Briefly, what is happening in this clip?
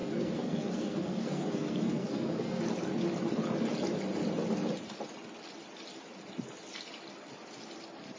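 Water from a hose pouring and splashing into a washing machine's wash tub full of clothes, filling it for a rinse.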